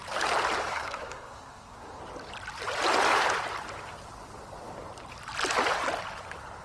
Soundscapes > Nature
The recorder was on a mini tripod right next to where the waves/wash were landing. This beach is opposite the port of Southampton, so there is a constant low rumble in the background from all the goings on over there. Zoom H5 Studio, on board XY mics, deadcat.